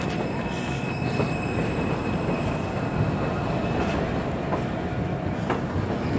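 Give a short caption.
New York City subway train on the N line moving along the platform: a steady rumble of steel wheels on rails.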